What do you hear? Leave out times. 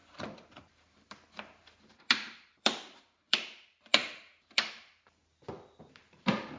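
Suzuki Jimny's plastic plenum (cowl) trim panel being pressed back into place by hand.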